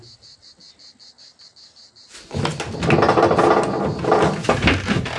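A faint, fast, high-pitched pulsing buzz, about nine pulses a second. About two and a half seconds in it gives way to a loud clatter of wooden drawers and cupboard doors being yanked and rattled in a frantic search.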